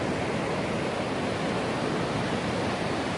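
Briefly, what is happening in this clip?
River rapids rushing: a steady, unbroken roar of fast whitewater.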